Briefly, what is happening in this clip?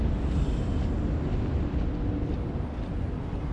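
Wind buffeting the microphone in a loud, uneven low rumble.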